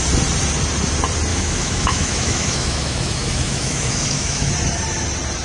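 Steady street traffic noise, a low rumble under an even hiss, with one short sharp click about one and a half seconds in.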